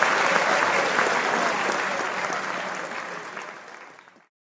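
Crowd applauding, many hands clapping, fading away over the second half.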